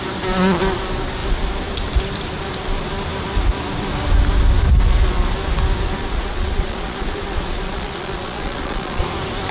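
A flying insect buzzing close to the microphone, a steady drone that wavers and swells as it passes near, about half a second in. A low rumble on the microphone is loudest about four and a half seconds in.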